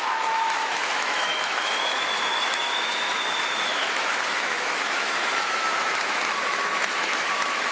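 A large audience applauding steadily in a big hall, a long round of applause.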